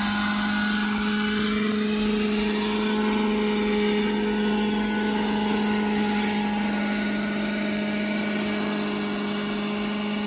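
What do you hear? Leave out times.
Hirobo EC-135 scale RC helicopter running in flight.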